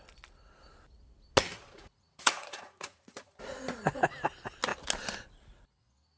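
Handling noise of a Diana 240 break-barrel spring air rifle being cocked and loaded: a sharp click about one and a half seconds in, then a run of lighter metallic clicks and rattles that stops shortly before the end.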